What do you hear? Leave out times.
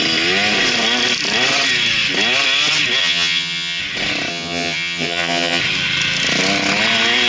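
Two-stroke KTM SX125 motocross engine revving hard through the gears, its pitch climbing and dropping again and again as the bike accelerates, with wind rushing over the onboard microphone.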